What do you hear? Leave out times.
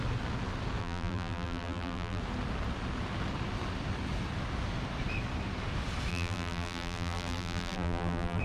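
Steady rain hissing.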